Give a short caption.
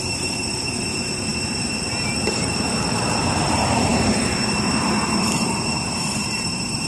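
Outdoor ambience of a steady high-pitched insect drone.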